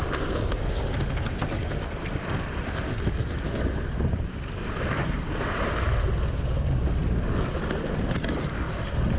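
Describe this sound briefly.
Wind buffeting the microphone over sea water rushing and splashing along a boat's hull, a loud, steady rumble that swells and eases.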